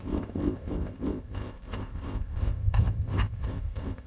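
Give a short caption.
Steel wire rope being pulled off the drum of a Sherpa Stallion 25,000 lb winch.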